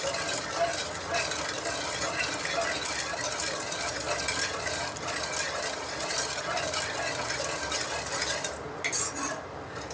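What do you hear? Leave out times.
Steel ladle stirring and scraping through thick milk and sago in a kadhai, mixing in sugar and crushed cardamom.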